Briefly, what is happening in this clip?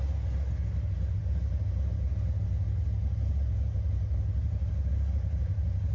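Supercharged Chevrolet V8 with a polished roots-type blower and twin carburettors, in a 1976 Corvette, idling steadily.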